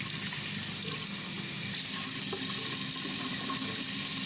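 Tap running steadily into a sink while water is splashed onto the face to wet it before washing.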